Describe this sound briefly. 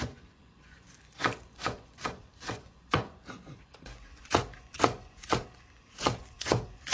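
Chef's knife chopping green onions and garlic on a wooden cutting board.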